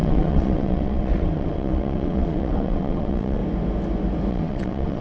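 Steady mechanical hum with several constant tones and no rhythm, cutting out completely for a moment just after the start.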